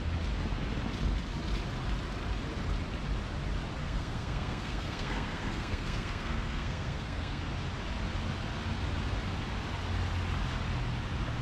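Steady city street traffic in the rain: a continuous wash of engine rumble and tyres on wet road, with no single vehicle standing out.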